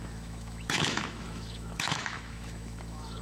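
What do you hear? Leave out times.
Three revolver shots with blank cartridges.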